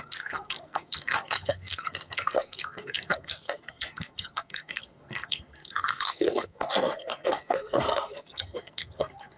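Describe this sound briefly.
Close-miked mouth sounds of eating dahi puri: crisp puri shells crunching and being chewed, with a dense run of irregular crackles and clicks.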